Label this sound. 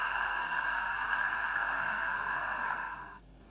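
exhalation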